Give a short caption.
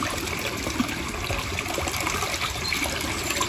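Water trickling steadily into a koi pool, with a few small splashes and pops from koi feeding at the surface.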